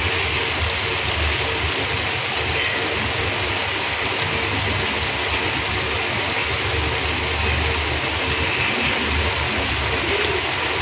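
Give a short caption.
Diced potatoes and chopped onions frying in hot oil in a wok, a steady, even sizzle.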